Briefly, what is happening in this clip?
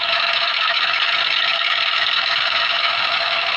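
Sound-decoder recording of an EMD 6-645 diesel prime mover, a six-cylinder two-stroke, played through a model locomotive's small speaker, so it is thin with almost no bass.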